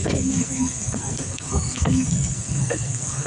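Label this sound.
plastic packaging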